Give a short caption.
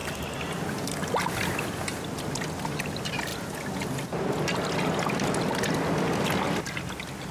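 Water sloshing and trickling as fish heads are washed by hand in a steel basin.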